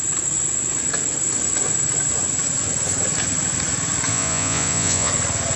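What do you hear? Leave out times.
Steady outdoor background noise: a constant low rumble under a hiss, with a thin high whine held throughout and a few faint clicks.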